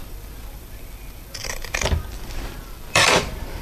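Paper scraps rustling as they are handled, with one short, sharp, loud rustle a little over three seconds in.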